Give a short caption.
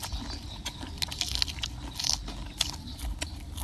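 Crisp crunching as raw cucumber and green papaya salad are bitten and chewed: many sharp, irregular crunches over a steady low rumble.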